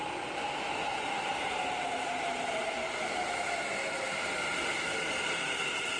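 Keikyu 1000-series electric train arriving slowly in an underground station: its traction motors whine with a pitch that falls as it brakes, over a steady running rumble, echoing in the tunnel. Higher squealing tones from the wheels on the curve grow near the end.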